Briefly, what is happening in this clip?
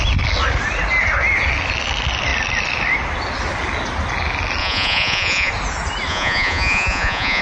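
Frogs calling repeatedly in a chorus of short croaks and pulsed trills, with bird chirps among them.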